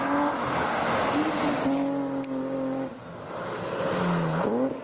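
BMW rally cars driving hard on a gravel stage: engines held at high revs over a steady hiss of tyres on gravel. The sound dips briefly about three seconds in, and near the end the engine note drops and then climbs again.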